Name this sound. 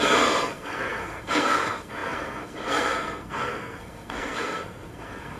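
breathing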